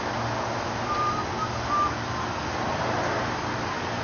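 Outdoor background: a steady low rumble like distant traffic, with a few brief high squeaks about a second and two seconds in.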